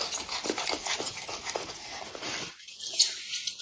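Utility knife blade cutting and scraping through rigid foam board, a scratchy run of many small crackles that dies down about three seconds in.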